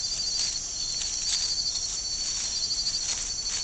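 Night insects, crickets among them, chirping steadily in several high pitches, one in a fast pulsing trill. A few soft rustles of dry leaf litter come through as an armadillo roots about in it.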